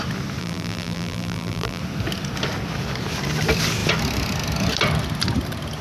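Low steady outdoor rumble with a few faint, scattered clicks and ticks.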